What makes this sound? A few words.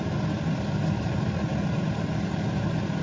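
hum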